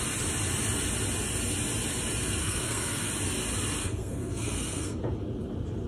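Kitchen tap turned on with a knock, then running water in a steady hiss for about five seconds, briefly dipping before it shuts off. This is water being drawn to add to the beans.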